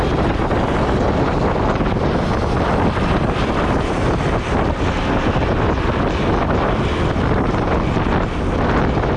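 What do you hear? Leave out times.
Steady, loud wind rushing over the microphone of a riding motorcycle, with vehicle running noise beneath it.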